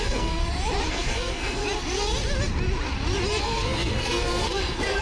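Several radio-controlled racing cars' motors whining together. Their pitches keep rising and falling as the cars accelerate and brake around the track, over a low rumble.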